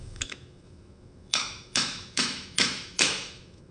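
Five sharp taps, a little over two a second, as the plastic drive coupler cog is tapped with a screwdriver handle onto the shaft of a direct-drive washer motor to seat it flush.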